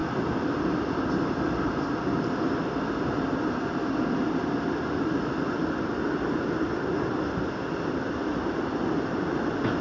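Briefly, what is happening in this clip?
Daegu Metro Line 2 subway train running steadily through a tunnel: a continuous, even rumble of wheels on rails and running gear.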